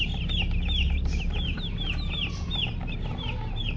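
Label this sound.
chick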